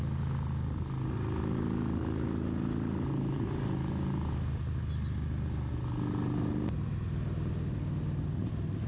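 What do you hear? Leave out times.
Harley-Davidson Road King's fuel-injected Twin Cam 88 V-twin running at a steady cruise.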